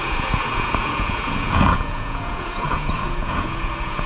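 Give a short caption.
Sea surf churning against the rocks and a steady rush of wind on the microphone.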